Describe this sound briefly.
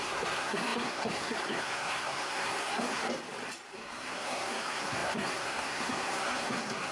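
Turkey breast fillets frying in olive oil in a pan: a steady sizzling hiss.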